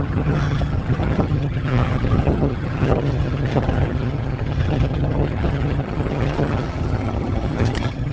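Wind buffeting the camera microphone over the rumble and rattle of a mountain bike's tyres on a dirt trail at speed, with many small jolts over bumps and a sharp click about eight seconds in.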